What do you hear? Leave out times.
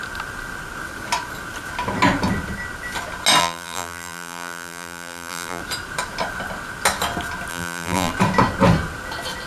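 Small metal parts and tools clinking and clicking as they are handled, in scattered taps with a couple of rustling stretches.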